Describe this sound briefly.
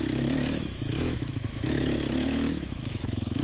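Sherco SEF 300 Factory single-cylinder four-stroke enduro motorcycle engine being ridden, its note rising and falling with the throttle.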